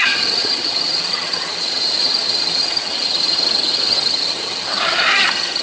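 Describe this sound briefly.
Steady chorus of insects, a continuous trill at two high even pitches, with a few short bird calls over it.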